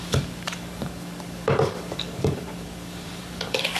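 The cardboard iPhone box and its paper insert being handled with light taps and clicks. There are a few scattered knocks, the loudest pair about one and a half seconds in, and a quick flurry of clicks near the end.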